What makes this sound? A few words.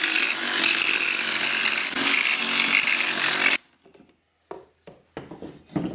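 jigsaw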